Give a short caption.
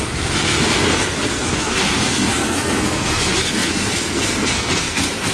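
Freight train's coal hopper cars rolling past at close range: a steady rumble with wheels clacking over the rail joints.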